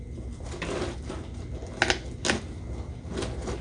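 Light clicks and knocks from the folding frame of a Wonderfold W4 Elite stroller wagon as it is opened up. Two sharp clicks come about two seconds in, half a second apart, and fainter ones follow.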